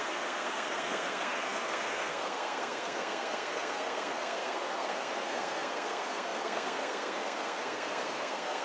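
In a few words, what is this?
creek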